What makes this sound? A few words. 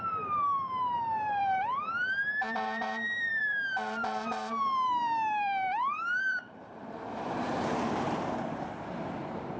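siren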